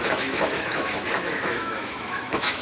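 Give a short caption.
Bedlington terrier puppy digging and scratching at a fabric dog bed with its paws: irregular rubbing scratches on the cloth cushion.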